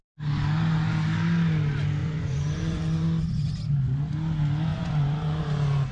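Off-road 4x4 engine revving hard under load, its pitch rising and falling as the throttle is worked. The sound drops out briefly under half a second in.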